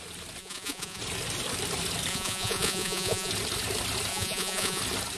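Creek water splashing and rushing over rocks, growing louder over the first two seconds and then steady.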